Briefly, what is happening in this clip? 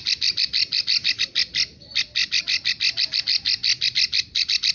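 Female plain prinia (prenjak sawah) giving its long chattering 'klik' call: long runs of rapid, dry, evenly repeated notes, broken by a few short pauses.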